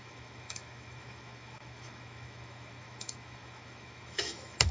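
A few faint computer mouse clicks over near silence, a quick pair about three seconds in and a sharper one near the end.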